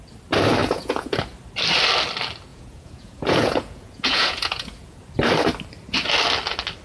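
Dry dog kibble rattling and crunching in a plastic bowl as dog food is shaken from a bag and worked in by hand. It comes in about seven separate bursts, some short and sharp, some lasting about half a second.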